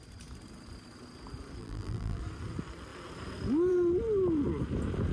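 Wind buffeting the microphone and bicycle tyres rolling on asphalt while coasting downhill, the rumble growing louder as speed builds. About three and a half seconds in, a short high call from a rider's voice rises, holds and falls, the loudest sound here.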